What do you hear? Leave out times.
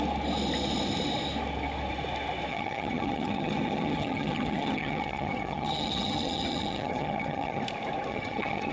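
Scuba diver breathing through a regulator underwater.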